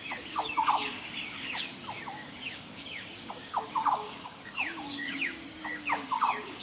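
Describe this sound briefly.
Tropical bird chorus with the yellow oriole among many other species: dense overlapping chirps and quick falling whistles.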